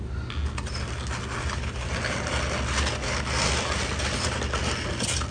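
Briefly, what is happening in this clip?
Foam packing peanuts and a styrofoam liner rustling and scraping faintly as hands dig through them in a shipping box, with scattered small clicks and crackles. A steady low hum sits underneath.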